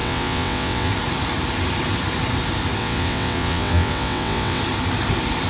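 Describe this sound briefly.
CO2 laser fabric-cutting machine running as it cuts: a steady hiss with a faint steady hum underneath.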